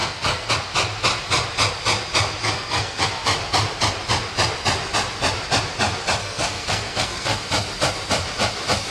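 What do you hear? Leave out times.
Steam locomotive: its whistle blows a long blast of several notes at once, a short toot.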